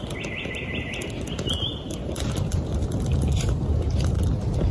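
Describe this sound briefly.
Wood campfire crackling with scattered small pops, while a bird sings short phrases of stepped notes a few times.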